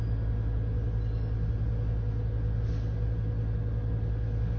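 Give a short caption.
Electric potter's wheel running with a steady low hum.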